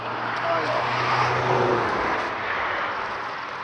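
Engine noise of a passing vehicle, swelling to its loudest about one and a half seconds in and then slowly fading, with a low steady hum under it for the first two seconds.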